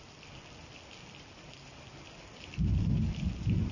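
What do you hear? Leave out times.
Steady rain hissing.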